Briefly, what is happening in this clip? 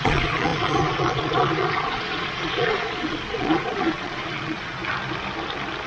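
Garlic, ginger, oyster sauce and dried chillies sizzling in a hot wok, with a spatula scraping and knocking against the pan as they are stirred.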